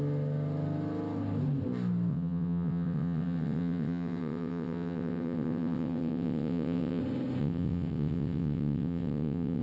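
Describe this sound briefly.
BMW E46 M3's S54 straight-six running loud on a chassis dyno, heard at the tailpipes through Supersprint headers and muffler with the exhaust dump valve open. The revs climb and fall several times, holding steady for stretches in between.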